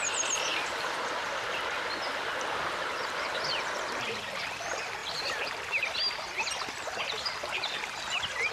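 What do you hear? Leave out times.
Shallow trout stream running over a riffle, a steady rush of water.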